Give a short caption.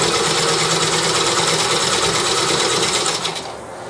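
Sewing machine running steadily, stitching a hem through heavy mesh sling-chair fabric.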